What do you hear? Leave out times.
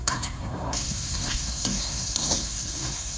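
Banana slices deep-frying in hot oil in a wok, sizzling steadily, with a few sharp clinks of a metal slotted spoon against the pan.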